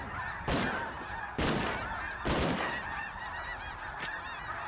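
Three shotgun blasts about a second apart in the first three seconds, then a fainter crack, over the constant calling of a large flock of snow geese overhead.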